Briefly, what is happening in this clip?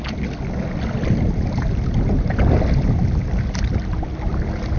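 Wind noise on the microphone over water sloshing and dripping from the strokes of a kayak paddle, rising and falling with each stroke.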